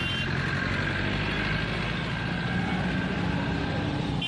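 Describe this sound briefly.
Vehicle horns honking at a blocked road.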